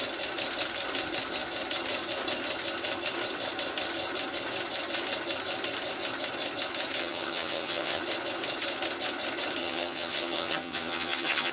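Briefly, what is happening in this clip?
High-pressure water pump running with a fast, steady mechanical clatter while it pressurises a plastic bottle.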